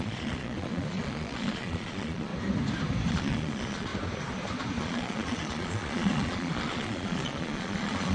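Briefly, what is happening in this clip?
Container freight train's wagons rolling past in a steady rumble, the wheels clattering over the rail joints.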